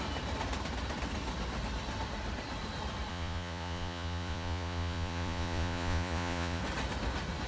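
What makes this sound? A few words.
freight train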